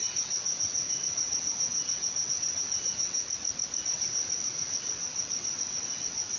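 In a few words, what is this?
cricket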